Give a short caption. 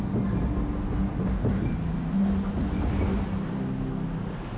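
Log flume boat floating along its water trough inside a tunnel: a loud, steady rumble of rushing water and the boat.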